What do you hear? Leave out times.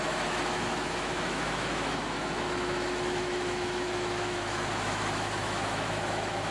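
2012 Bobcat T190 tracked skid loader's turbocharged four-cylinder Kubota diesel running steadily as the machine drives across gravel, with a whine that comes and goes over the engine.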